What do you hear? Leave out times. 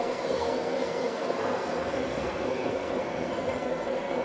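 Scale RC construction models running: a steady diesel-engine hum from their sound modules while the RC excavator works its arm, with short high beeps coming on and off through the first part.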